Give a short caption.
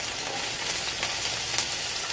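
Chopped onions frying in hot vegetable oil in a pan, a steady sizzle with a few faint clicks.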